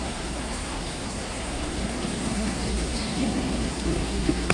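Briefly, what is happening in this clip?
Steady rain falling on a wet paved courtyard, an even hiss.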